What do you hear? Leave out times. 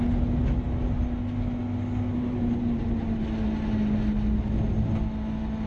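BMW 318is four-cylinder engine, heard from inside the cabin, driven hard on a race track. Its pitch climbs slowly under load and drops sharply several times as the driver lifts or changes gear, over steady tyre and road noise.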